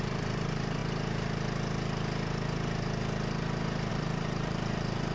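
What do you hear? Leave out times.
Briggs & Stratton Intek 21 hp single-cylinder engine on a riding mower running steadily, firing again now that the no-spark fault is cured with a new ignition armature and spark plug.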